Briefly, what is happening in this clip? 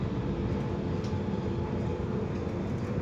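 Inside a moving Solaris Urbino 12 city bus: steady running noise of the bus underway, with a low hum.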